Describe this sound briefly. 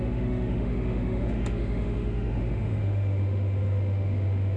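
The engine and propeller of a Pipistrel Virus light aircraft drone steadily in flight, heard inside the cockpit. The engine is a Rotax 912-series flat-four.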